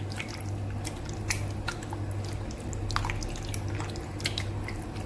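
Wet squelching and small clicks of bare hands kneading cubes of chicken breast through a thick yogurt, cream and mayonnaise marinade in a glass bowl, over a steady low hum.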